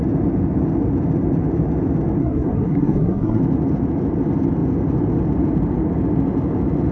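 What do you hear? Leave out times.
Steady cabin noise of a jet airliner in flight: the even drone of the engines and the air rushing past the fuselage.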